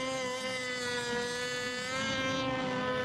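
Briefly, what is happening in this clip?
Several radio-controlled racing boat engines running at high revs.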